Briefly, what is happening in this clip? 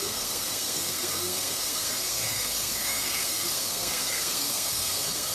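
Steady hiss of steam from a standing SNCF 141 R Mikado, an oil-fired 2-8-2 steam locomotive.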